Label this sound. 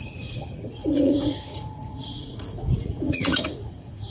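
dove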